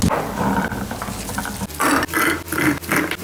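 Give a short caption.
Ripe pomegranate being pulled apart by hand, the rind cracking and arils tearing loose, with short clicks and crackles as arils drop into a plastic blender jar.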